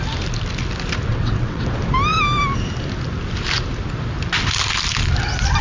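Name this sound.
leaves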